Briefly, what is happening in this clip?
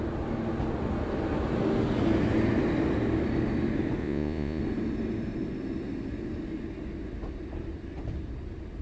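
Indian Railways LHB passenger coaches rolling past close by, wheels clattering over the rail joints.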